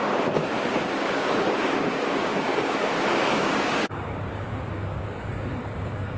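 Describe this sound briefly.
Loud, steady jet engine noise from an Airbus A350-900's Rolls-Royce Trent XWB engines as it decelerates on the runway after touchdown, spoilers deployed.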